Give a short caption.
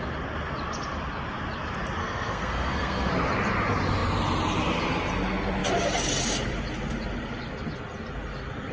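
Road vehicles passing by, their engine and tyre noise swelling and fading several times over a steady low rumble.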